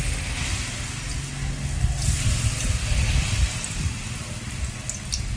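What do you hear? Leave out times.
Rice-flour-battered bitter gourd slices sizzling as they are dropped into hot oil in a wok.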